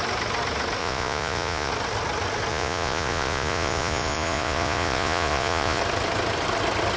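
Engines of several vintage Fordson and Ford tractors idling together, a steady, even engine sound.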